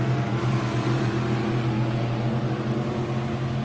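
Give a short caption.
Midwest modified dirt race cars' V8 engines running hard at racing speed around the track.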